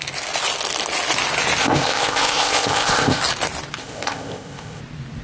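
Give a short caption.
Plastic packaging bags and a cardboard box being handled.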